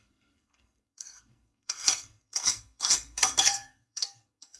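Metal spoon scraping and clinking against bowls in a run of short strokes as grated bottle gourd is spooned into a plastic mixing bowl, with a few brief metallic rings.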